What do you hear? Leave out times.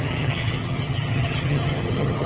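Two EMD diesel-electric locomotives, an SD70ACE leading an SD70MAC, passing at the head of an empty coal train. Their 16-cylinder 710 diesel engines make a steady low drone that grows louder as the lead unit comes alongside.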